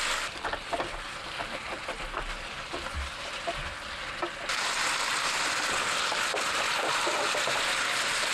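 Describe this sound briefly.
Chicken, cabbage and other vegetables sizzling in a frying pan as a wooden spatula stirs and turns them, with scattered light clicks and knocks of the spatula against the pan. The sizzle is louder in some stretches and softer in others.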